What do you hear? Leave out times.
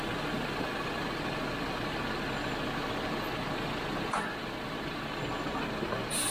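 Jeep Wrangler JL driving slowly over a rough dirt trail: steady engine, drivetrain and tyre noise.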